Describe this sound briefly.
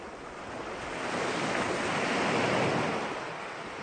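Small ocean waves washing onto a sandy beach.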